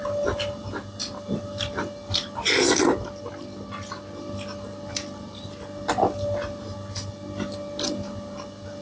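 A person eating: chewing with scattered mouth clicks and smacks, and one louder mouth noise about two and a half seconds in.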